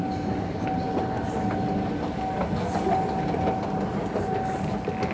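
Escalator running: a steady low rumble with a constant hum and scattered light clicks.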